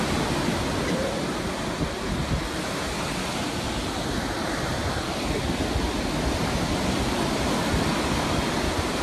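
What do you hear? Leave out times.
Ocean surf breaking and washing steadily up a sandy beach.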